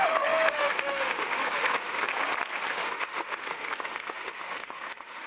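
Audience applauding, the clapping fading out gradually; a few held tones die away in the first second or so.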